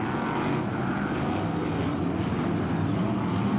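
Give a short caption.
Several BriSCA F1 stock cars' V8 engines running loud together as the pack races, with overlapping engine notes rising and falling.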